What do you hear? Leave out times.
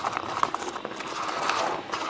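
Origami paper being handled and folded.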